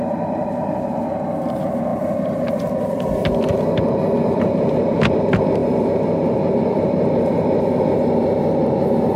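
Simulated diesel engine sound from the sound module of a 5-inch gauge, battery-electric MaK 1200 model locomotive: a steady idling hum that rises a little in pitch and loudness about three seconds in, with a few light clicks.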